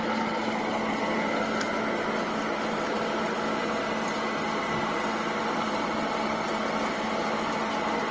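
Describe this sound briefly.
Freshpop popcorn vending machine running its popping cycle, filling a paper bag at the chute: a steady, even mechanical noise with a constant low hum.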